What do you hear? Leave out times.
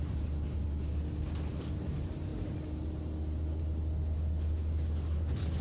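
Bus engine heard from inside the moving bus: a steady low drone with a faint steady whine above it and occasional small rattles.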